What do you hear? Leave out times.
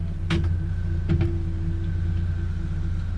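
Boat engine running steadily with a low hum.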